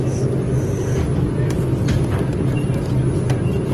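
Steady low hum of a refrigerated drink cooler with its door open, and a few light clicks and clinks near the end as an aluminium can is pulled from the shelf.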